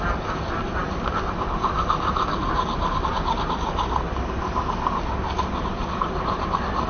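Manual toothbrush scrubbing back and forth over teeth in a foam-filled mouth, with quick, even strokes.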